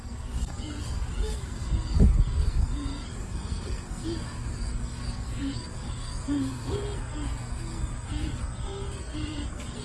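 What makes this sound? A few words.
snorkel breathing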